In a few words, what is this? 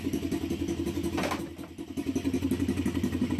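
tractor engine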